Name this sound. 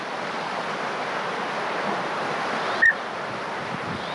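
surf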